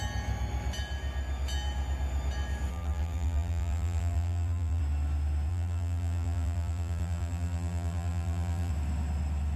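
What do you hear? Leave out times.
Freight cars rolling slowly on rails with high wheel squeals and occasional clanks, under a low diesel locomotive rumble.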